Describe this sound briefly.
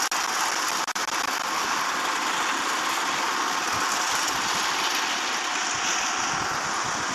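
Plasser Unimat Split Head tamping machine's engine running steadily at standstill, a loud even mechanical hiss without a clear pitch.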